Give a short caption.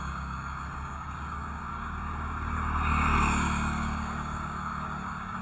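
Road traffic: three vehicles pass close by one after another, each swelling up and fading away, the last one the loudest, over a steady low street rumble.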